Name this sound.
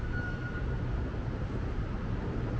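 street traffic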